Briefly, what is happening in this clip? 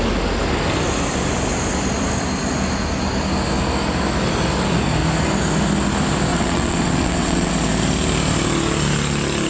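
Heavy diesel truck engines labouring up a steep grade, loudest a Hino 500 dump truck crawling uphill.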